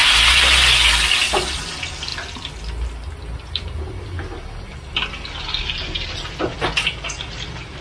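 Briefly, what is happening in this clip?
Boiled duck eggs deep-frying in hot oil in a wok.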